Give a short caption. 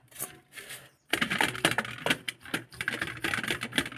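Bristle brush scrubbing a motorcycle starter-motor part in a metal basin of wash liquid.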